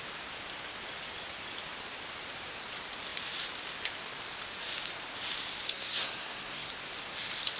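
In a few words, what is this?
crickets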